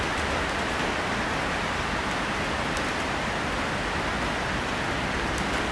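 Steady, even outdoor hiss, with a few faint ticks near the end.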